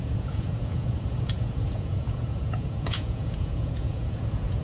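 Soft scattered clicks and paper rustles of die-cut cardstock and foam adhesive dimensionals being handled, with one sharper click about three seconds in, over a steady low hum.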